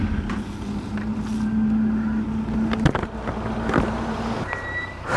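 A Yamaha Ténéré 700's parallel-twin engine running steadily, with two sharp clicks near the middle. The engine sound stops about four seconds in.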